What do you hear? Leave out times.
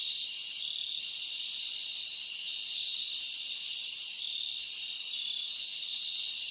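A dense, steady chorus of insects trilling and chirping high in pitch, with fine rapid pulsing and nothing lower beneath it.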